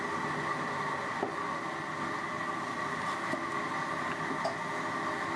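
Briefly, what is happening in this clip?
A loud, steady mechanical drone with several steady tones.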